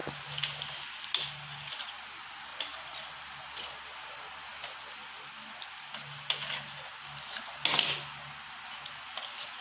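Plastic twisted rope being handled and worked by hand: light rustles and scattered clicks, with a sharper rustle about eight seconds in, over a steady hiss.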